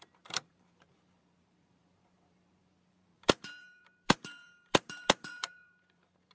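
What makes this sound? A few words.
rifle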